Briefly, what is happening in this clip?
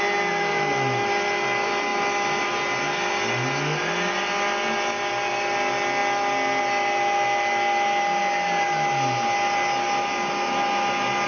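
CNC router cutting with its router spindle running at a steady high whine and the dust collector drawing through the hose. Underneath.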